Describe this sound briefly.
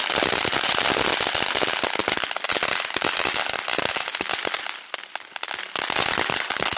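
Ground fountain fireworks spraying sparks with a dense, rapid crackle.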